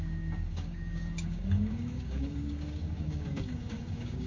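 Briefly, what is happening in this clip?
Car crusher's engine and hydraulics running steadily.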